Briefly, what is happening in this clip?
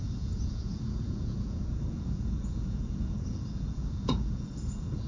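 Mitsubishi inverter heat pump outdoor unit starting up in cooling mode: a steady low hum.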